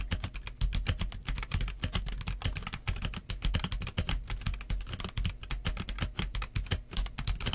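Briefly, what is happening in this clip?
Continuous fast typing on a Koorui MK082 mechanical keyboard with Jixian Brown switches and OEM-profile black and grey keycaps: a dense stream of keystroke clacks.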